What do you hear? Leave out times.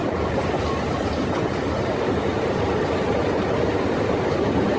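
Historic train hauled by E-626 and E-428 electric locomotives running along the track, a steady noise of wheels on rails heard through an open carriage window.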